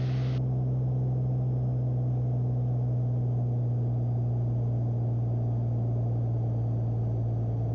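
Beechcraft Bonanza's flat-six piston engine and propeller droning steadily in the cabin, throttled back to cruise power with the propeller set to about 2,300 rpm.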